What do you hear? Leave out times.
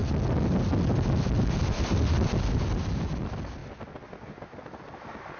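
Storm wind blowing.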